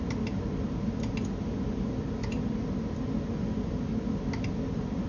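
Computer mouse button clicking: about four quick press-and-release double clicks spread across the stretch, over a low steady hum.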